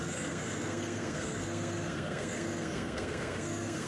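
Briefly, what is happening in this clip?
Diesel engine of a Labrie Automizer automated side-loader garbage truck running and revving, with a high whine that wavers up and down at times.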